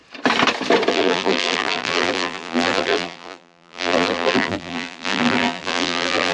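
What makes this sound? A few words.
aluminum foil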